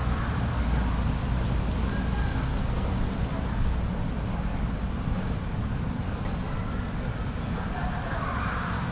Cianjhen District, Kaohsiung - Primary side
Primary side, Sony PCM D50
高雄市 (Kaohsiung City), 中華民國, 5 April 2012, ~14:00